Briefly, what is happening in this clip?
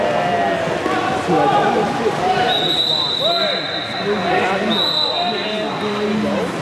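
Spectators talking and shouting over one another during a water polo match.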